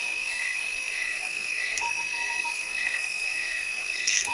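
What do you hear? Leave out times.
Night chorus of insects and frogs.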